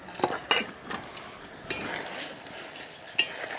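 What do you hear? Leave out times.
A sauce simmering and sizzling in an aluminium kadai, a steady bubbling hiss, while fried roti balls go in and a spatula knocks and clinks against the pan about half a dozen times.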